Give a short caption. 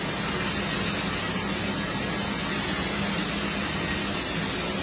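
Angle grinder cutting steel.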